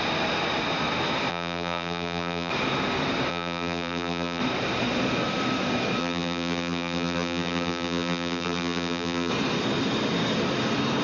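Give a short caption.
F-35B Lightning II's Pratt & Whitney F135 jet engine running on deck.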